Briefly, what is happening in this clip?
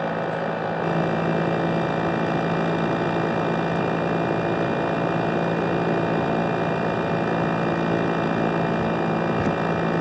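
ASUS X543UA laptop's cooling fan running hard.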